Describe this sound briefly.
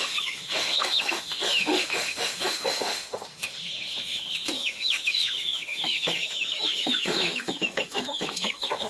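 Young kampung chickens calling constantly in high, rapid, falling peeps.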